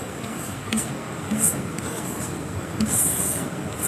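Chalk writing on a blackboard, faint: a few short scratching strokes, then a longer scratch about three seconds in.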